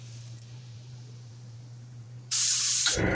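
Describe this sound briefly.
Airbrush spraying in short bursts, its hiss of air and paint stopping and starting several times as the trigger is worked.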